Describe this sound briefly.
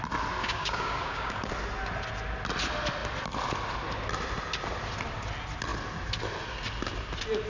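Pickleball rally: an irregular series of sharp pops as paddles strike the hard plastic ball, along with the ball bouncing on the court, over a background of voices.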